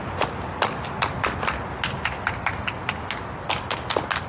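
A few people clapping, sharp separate claps out of step with each other, about five a second, during a group cheer.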